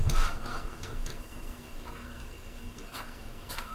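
Ink drawing pen sketching on paper: scattered light ticks and scratches from the pen tip, with a few soft low bumps in the first half second.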